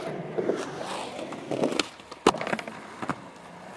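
Skateboard wheels rolling on concrete, with two sharp clacks of the board about two seconds in, half a second apart.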